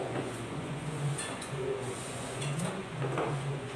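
A few light clicks and knocks of objects being handled on a table, over a faint steady room background.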